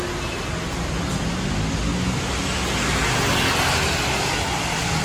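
City road traffic with a steady low rumble, and a motor scooter passing close by about halfway through, its noise swelling and then fading.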